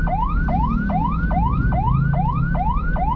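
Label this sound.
siren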